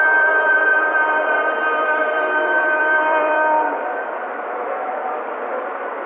Mosquée Alfurdha - Port de pêche de Muharraq - Bahrain
Appel à la prière de 18h35
محافظة المحرق, البحرين